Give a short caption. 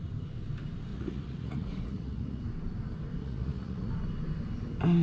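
A steady low background rumble.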